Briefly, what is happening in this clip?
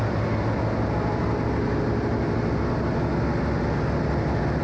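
Diesel engines and generators running in a cargo ship's engine room: a loud, steady machinery din with a low engine hum, echoing in the enclosed steel space.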